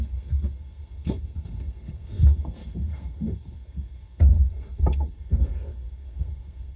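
Irregular muffled knocks, taps and rubbing over a low rumble, heard from inside a washing machine drum, with the loudest thumps about two and a half and four and a half seconds in and another just before the end.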